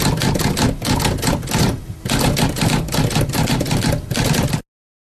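Typewriter typing: a quick, uneven run of key strikes with a short pause a little over one and a half seconds in, stopping suddenly about four and a half seconds in.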